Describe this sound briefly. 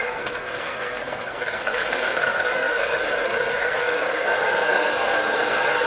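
Small electric motor of a battery-powered toy train whirring as it runs along plastic track.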